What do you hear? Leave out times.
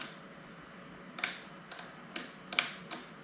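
Small plastic switches and buttons being clicked on FPV gear: about twenty sharp clicks at uneven spacing, some in quick pairs.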